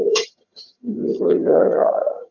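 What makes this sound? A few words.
voice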